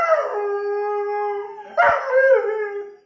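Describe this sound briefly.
Two Doberman pinschers howling. One long wavering howl comes first.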